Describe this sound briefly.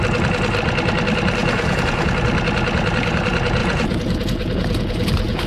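Small outboard motor running steadily at trolling speed on a skiff.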